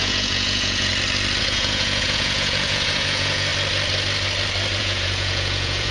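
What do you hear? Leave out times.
1994 Kawasaki ZXR400's inline-four engine being revved by hand with quick throttle blips, the revs shooting up and dropping back several times.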